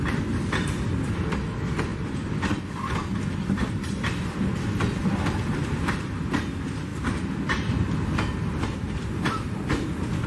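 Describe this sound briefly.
Loaded mineral hopper wagons of a freight train rolling past close by: a steady rumble of steel wheels on the rails, with rapid clicking as the wheelsets cross the rail joints.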